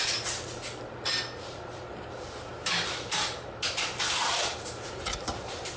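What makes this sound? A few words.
handling noise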